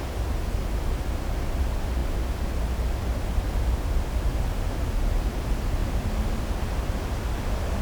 Morasko nature reserve - branch slide
branch of a fallen tree pressed against other tree. nice crackles when the three is moved by wind. (roland r-07 internal mics)